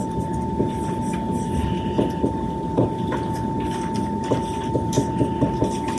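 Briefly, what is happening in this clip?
Dry-erase marker writing on a whiteboard: short, irregular taps and strokes as the numbers of an equation are written out. A faint, steady high tone runs underneath.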